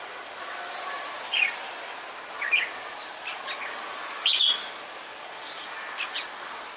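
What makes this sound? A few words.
bulbul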